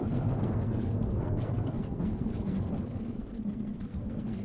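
A motor running with a steady low hum that wavers slightly in pitch, fading near the end.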